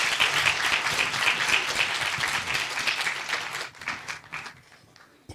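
Audience applauding, dense steady clapping that thins and dies away about three and a half to four and a half seconds in, leaving a few stray knocks near the end.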